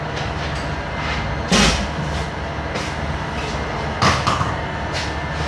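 Two sharp knocks, a loud one about one and a half seconds in and a second about four seconds in, over a steady low machine hum.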